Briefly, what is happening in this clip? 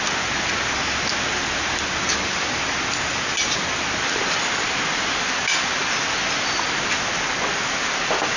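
Steady hiss of rain falling.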